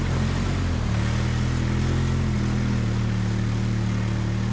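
ATV engine running loud, its pitch dipping and rising in the first second, then holding at fairly steady revs.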